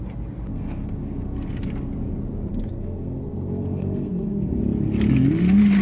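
Low steady rumble inside a car's cabin. About four seconds in, a long hummed "mmm" rises in pitch and is held, a person savouring a mouthful of pastry while chewing.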